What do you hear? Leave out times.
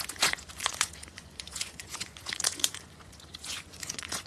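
Clear slime packed with jelly cubes being squeezed, pressed and stretched by hand. It gives irregular bursts of sticky, crackly squelching with short pauses between squeezes.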